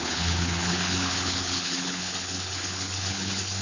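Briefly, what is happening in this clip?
Kärcher K3.91 electric pressure washer running steadily: its motor and pump hum under the hiss of the water jet blasting against a garage door.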